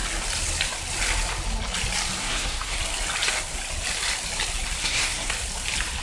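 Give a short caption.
Ground-level floor fountain: many water jets shooting up from grates in the paving and falling back, splashing steadily on the wet stone.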